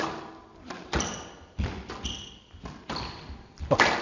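Squash rally: the ball cracks sharply off rackets and the court walls about once a second, with the loudest hit near the end. Between the hits come short high squeaks of court shoes on the floor.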